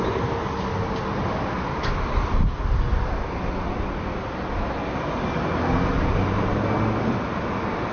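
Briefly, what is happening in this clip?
Tram running on its rails, a continuous rumble with a low motor hum.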